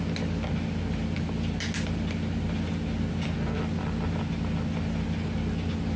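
A few faint clicks and knocks of a plastic welding helmet being put on and adjusted on the head, over a steady low hum.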